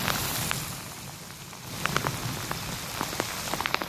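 Heavy rain falling steadily on a waterlogged lawn and ground, a constant hiss with scattered sharp ticks from individual drops landing close by.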